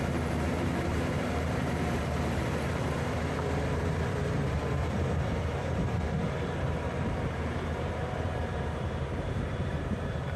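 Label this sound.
diesel engine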